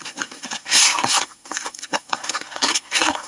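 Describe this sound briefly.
Cardboard product boxes handled and opened by hand: scattered rustles, taps and scrapes of card.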